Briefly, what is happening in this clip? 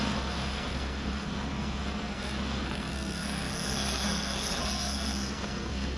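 Boat engine running steadily at trolling speed, a constant low hum, with wind buffeting the microphone.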